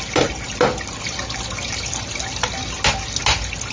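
A mallet knocking the back of a knife down through a large tilapia, four sharp blows in two pairs, with water running steadily under them.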